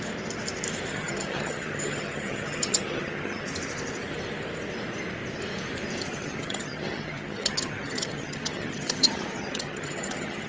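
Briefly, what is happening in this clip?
Sporadic small metallic clicks and taps from a VS Racing 50mm wastegate housing and its parts being handled and worked by hand while its burrs are cleaned out.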